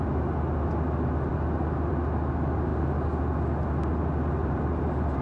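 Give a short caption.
Steady airliner cabin noise in flight: a low, even drone of the wing-mounted jet engines and rushing airflow, heard from a window seat beside the engine.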